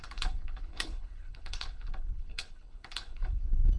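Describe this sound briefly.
Repeated kick-starting of a Honda XL500R's single-cylinder XR500 engine after a year of sitting: irregular sharp clacks and knocks from the kick-start lever and the engine turning over.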